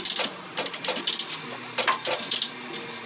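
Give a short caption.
A 1,500 lb Coffing lever chain hoist being ratcheted.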